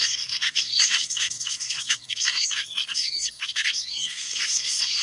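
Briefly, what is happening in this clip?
Bird-lure recording of a busy chorus of small birds mixed with sooty-headed bulbuls, all chirping and twittering rapidly and excitedly over one another.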